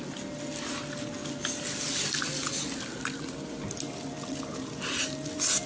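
Close-up eating sounds of a person biting and chewing soft, tender spiced pig's trotter: wet smacks and sticky clicks at irregular intervals over a faint steady hum.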